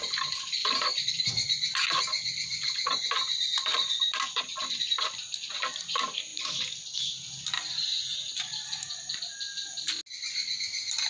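Insects, crickets by their sound, chirping steadily, with scattered sharp clicks and knocks over them as a pot boils over a crackling wood fire and is stirred with a stick.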